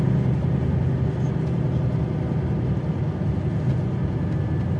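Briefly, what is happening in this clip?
Cabin noise of a Scania OmniLink I city bus driving along: a steady low rumble from the engine and tyres, with a faint whine that slowly drifts in pitch.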